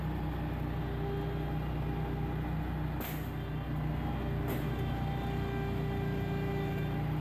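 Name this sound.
engine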